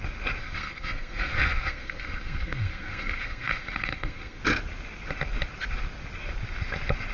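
Camera handling noise: rustling and a scatter of clicks and knocks as the camera is moved about, with a sharper knock near the end.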